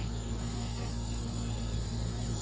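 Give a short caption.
Insects trilling in one steady, unbroken high-pitched note, over a low steady hum.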